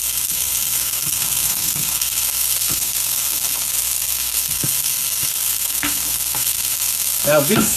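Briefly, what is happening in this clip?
Seasoned fish fillets frying in oil and butter in cast-iron skillets: a steady sizzling hiss. A few light clicks come from the metal spatula against the pan.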